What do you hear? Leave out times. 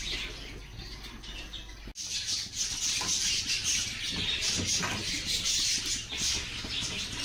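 Many small birds chirping and twittering continuously in the background, with a few sharp knocks of kitchen utensils.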